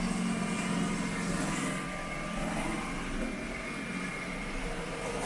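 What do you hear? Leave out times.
Roomba S9+ robot vacuum running: a steady whine from its motor and suction fan, with a few faint clicks.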